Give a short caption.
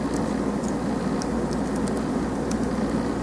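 Small plastic model-kit parts handled and pressed together: faint light clicks over a steady low background noise.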